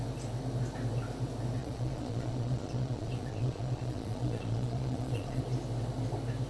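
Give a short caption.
A steady low hum with faint, scattered small ticks and drips of water.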